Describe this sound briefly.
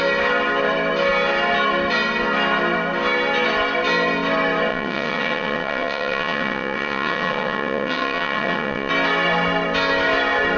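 Several church bells ringing together, many strokes overlapping in a continuous peal.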